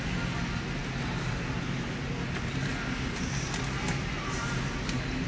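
Steady low hum of a supermarket's background machinery, with a few light taps and clicks as cardboard boxes of semolina are lifted off a shelf and stacked.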